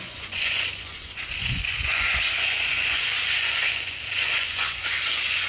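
Water running from a garden hose and splashing over a butchered wild boar carcass on plastic sheeting: a steady hiss, with a brief low thump about two seconds in.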